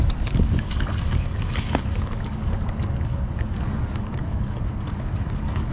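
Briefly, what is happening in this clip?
Steady low rumble of wind buffeting the microphone, with scattered light ticks and taps.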